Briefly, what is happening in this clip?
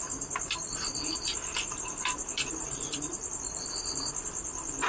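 Crickets chirping in a steady high trill.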